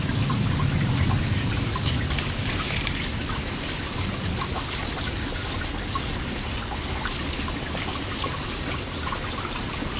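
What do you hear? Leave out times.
Mountain stream running steadily, a wash of trickling water with many small drips and splashes.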